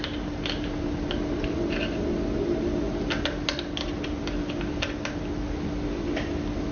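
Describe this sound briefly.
Small irregular metal clicks and taps as a screwdriver tightens the screw holding a gathering foot on an industrial sewing machine's presser bar, over a faint steady hum.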